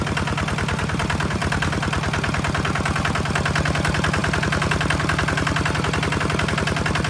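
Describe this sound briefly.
Single-cylinder diesel engine of a two-wheel walking tractor running steadily with a fast, even chugging beat while it works through wet paddy mud.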